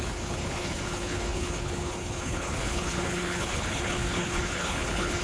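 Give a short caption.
A trailing suction hopper dredger's deck machinery running as a suction arm is swung out.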